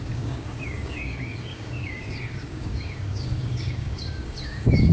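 Birds chirping in quick short notes over a steady low hum, with a sudden burst of loud low rumbling near the end.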